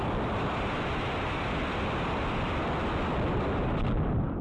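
Model rocket climbing on a C6-3 black-powder motor, heard through a camera mounted on the rocket: a loud, steady rushing noise of motor thrust and air streaming past the body, with no pitch to it, that begins to fade near the end.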